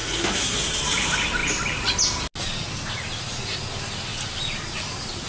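Outdoor rural background noise with faint bird chirps. The sound drops out for an instant about two seconds in, and the background changes after it.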